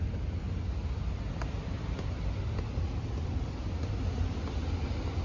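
Large waterfall (Düden Waterfall) falling: a steady, even rush of water with a deep rumble underneath.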